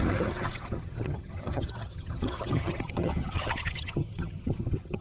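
A flounder splashing in a boat's livewell as it is dropped into the water, then hands swishing and rinsing in the livewell water about two and a half seconds in.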